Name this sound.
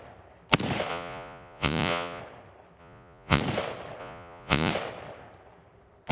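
rifle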